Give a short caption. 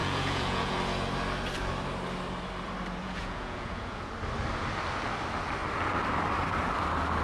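Road traffic: motor vehicle engines running and passing, with a low engine hum that shifts in pitch.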